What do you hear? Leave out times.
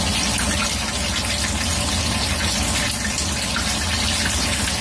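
Eggplant pieces frying in hot oil in a wok: a steady sizzle dense with small crackles and pops.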